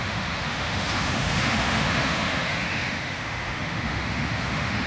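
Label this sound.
sea waves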